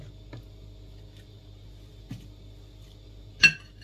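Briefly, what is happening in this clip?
Steady low kitchen hum with a few faint ticks.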